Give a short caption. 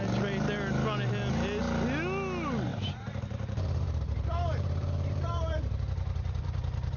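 Polaris RZR Turbo side-by-side engine revving up and falling back again and again as it crawls slowly up rock ledges, with voices in between.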